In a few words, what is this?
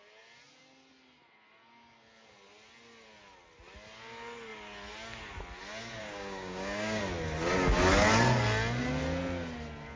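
snowmobile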